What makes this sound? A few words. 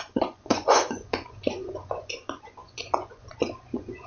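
chewing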